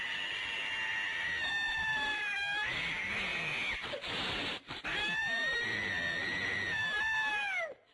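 A cat yowling: two long, drawn-out wails that waver and fall in pitch at their ends. The first lasts about four seconds; the second starts about five seconds in and cuts off near the end.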